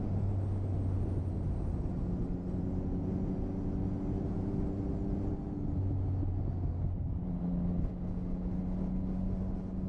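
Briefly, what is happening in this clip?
A motorcycle engine running steadily at cruising speed under wind rush, heard from on the bike. Its note shifts slightly a few times.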